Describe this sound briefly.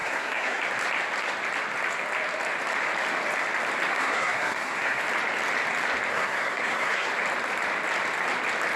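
Large audience applauding steadily.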